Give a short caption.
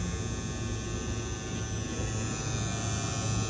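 Rotary tattoo pen running with a faint, steady motor hum while its needle lines a tattoo into skin.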